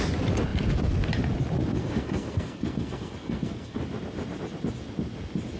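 Marker writing on a whiteboard: a run of short scratchy strokes and small taps over low, irregular rustling and knocking.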